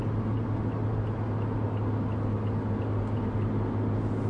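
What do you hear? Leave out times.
Abarth 124 Spider's 1.4-litre turbocharged four-cylinder engine running steadily under light load, heard from inside the cabin over road and tyre noise.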